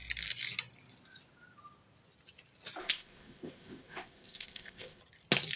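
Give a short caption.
Metal and bead costume jewellery clinking and jangling as hands sort through a tangled pile of chains and necklaces: scattered light clicks.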